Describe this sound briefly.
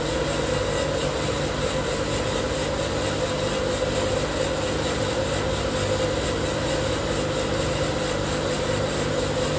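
Probat Probatone P12 Series 2 12 kg drum coffee roaster running mid-roast with a batch of beans in the drum: a steady mechanical drone with a low hum and a higher steady tone.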